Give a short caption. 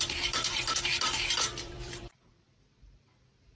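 Water spraying from a dog's pedal-operated drinking fountain as the dog steps on the pedal and snaps at the jet: many sharp clicks and clatters over a steady low hum.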